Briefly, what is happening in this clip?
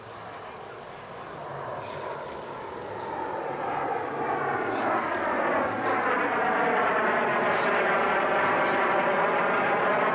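The twin General Electric F404 turbofan engines of a CF-188 Hornet fighter jet, flying a slow pass with its gear down and nose high.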